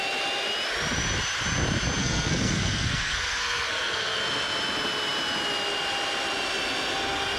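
Electric drill running a pipe plug cutter through rubber track belting: a steady motor whine that rises and falls in pitch, with a deeper rumble twice, about half a second in and near the end, as the cutter bites into the rubber.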